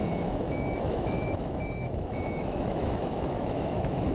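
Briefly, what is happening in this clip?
Steady rush of wind over the microphone of a tandem hang glider in flight. Over it, a flight variometer beeps in short, evenly spaced pips whose pitch steps slightly up and down.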